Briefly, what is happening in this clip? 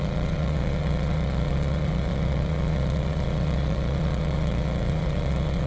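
Stick-welding arc crackling and hissing steadily as a 3/32-inch 11018 low-hydrogen electrode burns at about 95 amps from a Hobart Stickmate stick welder. Under it, the steady engine hum of the Ridgid portable generator powering the welder.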